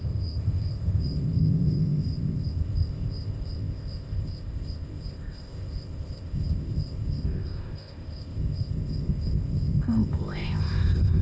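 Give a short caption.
Low, continuous rumble of distant thunder rolling on and off, with crickets chirping in a steady, even pulse.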